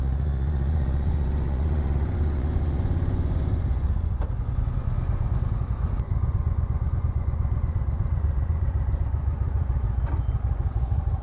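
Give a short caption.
Motorcycle engine running under way.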